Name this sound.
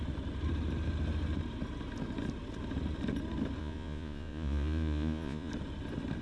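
motorcycle engine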